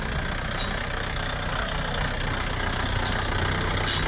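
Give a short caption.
Jeep engine running as the jeep drives slowly up a rough stone track towards the listener, growing steadily louder as it approaches.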